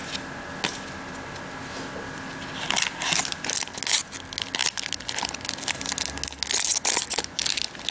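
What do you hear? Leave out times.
Foil booster-pack wrapper crinkling and tearing, with trading cards rustling and sliding against each other as they are flipped through, in bursts of busy crackling with quieter gaps.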